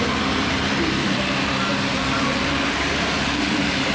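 Vintage farm tractor engine running steadily at an even pitch while pulling a weight-transfer sled at low speed.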